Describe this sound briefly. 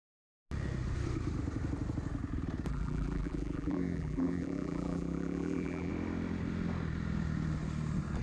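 Kawasaki KX250F single-cylinder four-stroke dirt bike engine running while riding, heard up close from the bike.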